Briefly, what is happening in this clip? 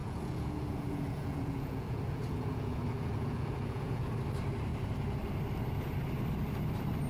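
Diesel engine of a Blue Bird Express 4500 coach bus running as it pulls away.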